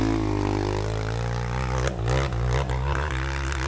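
Dirt bike engine running close by, its revs rising and falling unevenly, with a few short clattering knocks about two seconds in.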